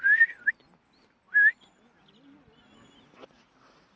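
Two short whistles: the first wavers and rises, and a brief rising note follows about a second later.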